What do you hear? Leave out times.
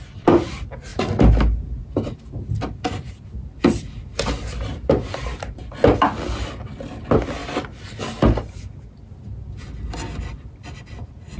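Household steam iron sliding and rubbing over cotton fabric on a hard table top, with a series of sharp knocks as the iron is set down and shifted.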